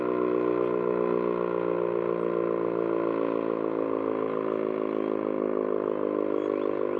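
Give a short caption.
ACA Banshee 115 three-phase electromechanical siren sounding its noon blast. Its steady wail falls slowly in pitch and fades as the siren winds down.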